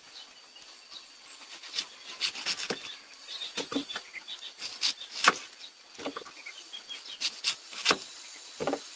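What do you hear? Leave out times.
Kitchen knife cutting a peeled pineapple on a wooden chopping board: scattered sharp knocks as the blade meets the board.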